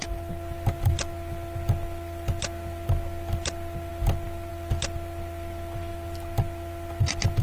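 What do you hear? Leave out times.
Computer mouse button clicks, about ten sharp, irregular clicks, some in quick pairs, as a background eraser tool is clicked over specks in Photoshop. A steady electrical hum runs underneath.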